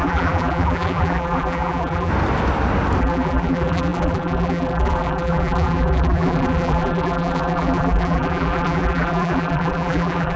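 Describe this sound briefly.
Steady outdoor background noise of vehicles, with no nearby voices.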